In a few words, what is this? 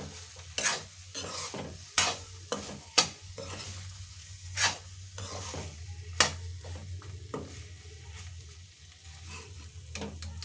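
stirring pan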